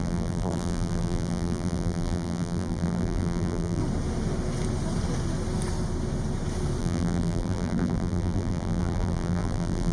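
Icebreaker ship Aurora pushing through drift ice: a steady low rumble and rush of water along the hull, with a few faint knocks and crunches as floes break and scrape, about a second in and again near the end. Wind buffets the microphone.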